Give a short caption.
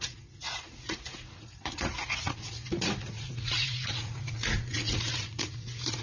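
Trading cards handled with gloved hands: scattered light clicks, taps and short rustles of card stock and plastic, over a faint low steady hum.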